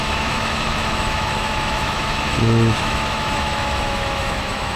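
Steady hiss and electrical hum from a webcam microphone, with one brief low hummed vocal sound from a man about two and a half seconds in.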